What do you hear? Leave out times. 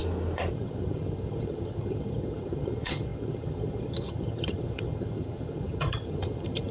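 A steady low hum, with a few scattered light clicks and taps from a plastic squeeze bottle and its flip cap and a wooden spoon over a glass bowl as sauce is squeezed out.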